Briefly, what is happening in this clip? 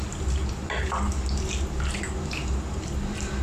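Wooden spoon stirring and folding wet, creamy salad in a glass bowl: soft wet squelching with a few brief knocks and scrapes of the spoon against the glass, over a low steady hum.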